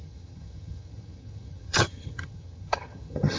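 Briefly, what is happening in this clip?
A moderated PCP air rifle fires a single shot.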